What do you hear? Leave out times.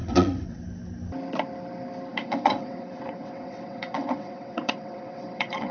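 Glass canning jars clinking and knocking against the jar lifter, each other and the stainless pressure canner as they are lowered in one by one: a string of irregular clinks.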